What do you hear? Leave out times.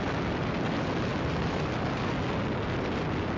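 Strong wind blowing across the microphone: a loud, steady rumbling noise that covers everything else.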